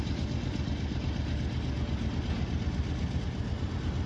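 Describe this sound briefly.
Two BNSF diesel-electric freight locomotives pulling a local freight train: a steady low engine rumble as the train moves off, with the cars rolling along behind.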